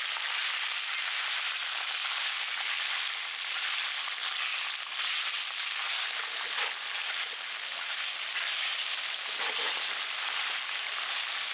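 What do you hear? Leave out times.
Chicken livers and sliced mushrooms sizzling as they fry in a stainless steel pot.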